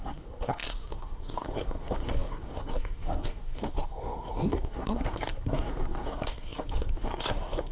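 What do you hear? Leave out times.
Chewing and biting close up: a person eating large pan-fried stuffed buns with browned, crisp crusts, giving a run of irregular crunches and mouth clicks.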